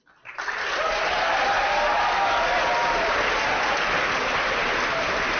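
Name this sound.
applause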